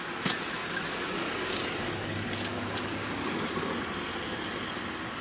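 Steady road rumble and wind noise of a bicycle being ridden along a street, swelling slightly in the middle, with a few sharp clicks from the bike about a half, one and a half and two and a half seconds in.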